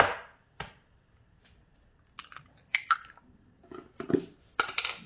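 An egg being cracked and added to a mixing bowl: a sharp knock about a quarter second in, a smaller one just after, then scattered short crackles, taps and squishes.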